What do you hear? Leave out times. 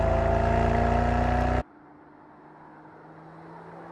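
Mercedes-AMG GT 4-door coupé exhaust.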